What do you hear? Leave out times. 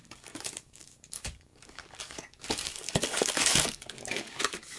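Foil-wrapped baseball card packs being torn open and their wrappers crinkled in the hands, in irregular bursts of crackling with short pauses between.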